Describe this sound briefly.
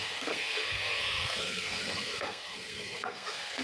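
Onion, garlic and ginger paste sizzling in hot oil in a metal kadai while a steel spatula stirs it, with frequent clicks and scrapes of the spatula against the pan.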